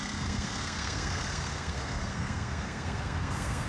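Steady low rumble of vehicles: engines idling and traffic noise, with no distinct events.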